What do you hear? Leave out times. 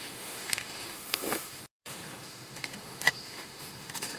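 A few faint, sharp clicks and light handling of a trail camera's plastic case over quiet outdoor background, with a faint steady high tone.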